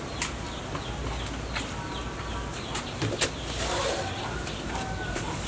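Birds chirping and chickens clucking around an open-air yard, with a soft knock about three seconds in as a wicker basket is set down on a wooden table.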